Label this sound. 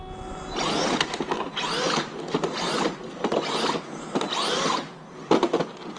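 RC car motor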